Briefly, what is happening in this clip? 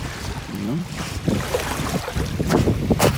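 Small waves lapping at the shoreline.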